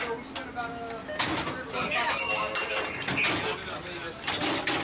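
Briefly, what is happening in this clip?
Indistinct voices of several people talking, with scattered metallic clicks and clanks as an ammunition belt is handled at a deck-mounted heavy machine gun.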